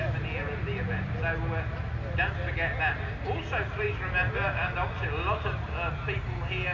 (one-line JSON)
{"title": "Castle Donington, UK - British Motorcycle Grand Prix 2002 ... 125 ...", "date": "2002-07-14 09:00:00", "description": "125cc motorcycle warm up ... Starkeys ... Donington Park ... warm up and all associated noise ... Sony ECM 959 one point stereo mic to Sony Minidisk ...", "latitude": "52.83", "longitude": "-1.37", "altitude": "81", "timezone": "Europe/Berlin"}